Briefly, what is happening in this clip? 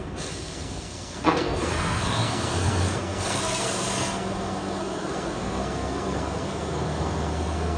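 Mazak VCN 700D vertical machining center running.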